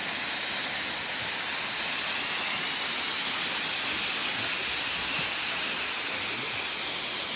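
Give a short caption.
Waterfall pouring into a pool, a steady, even rushing of falling water.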